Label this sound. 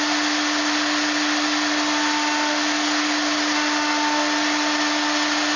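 router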